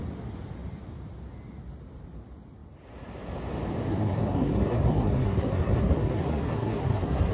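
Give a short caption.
Ocean surf breaking and washing up a sandy beach, swelling and fading in long surges, with wind on the microphone.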